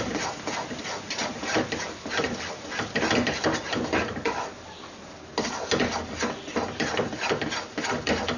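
Wooden spatula stirring and scraping thick semolina halwa around a non-stick kadai: a quick, uneven run of scrapes and taps against the pan. The strokes drop away briefly around four and a half seconds in and start again abruptly about five and a half seconds in.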